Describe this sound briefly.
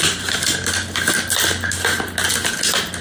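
Irregular light clicks and taps of hard plastic parts being handled: a portable blender's cup, lid and motor base knocked and fitted together.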